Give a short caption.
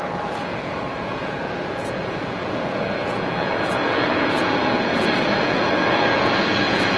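Boeing 787-8 twin turbofan engines at takeoff thrust: a steady jet rumble through the takeoff roll and liftoff that grows much louder as the airliner climbs out toward overhead.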